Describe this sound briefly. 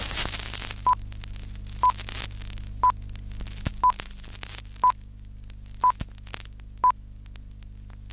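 Vintage film countdown leader sound: a burst of crackling static.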